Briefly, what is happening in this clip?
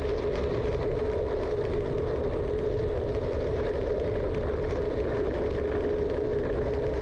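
Steady rush of wind over the microphone and tyre hum from a mountain bike rolling fast downhill, holding one even level with no breaks.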